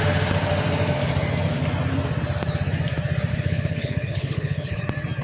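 A motor vehicle's engine running close by with a fast, even low pulse over a steady hiss, starting abruptly just after the beginning.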